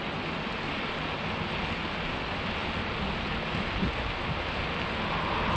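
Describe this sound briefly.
Wind buffeting the action camera's microphone while riding along a road, a steady low rumble with road noise.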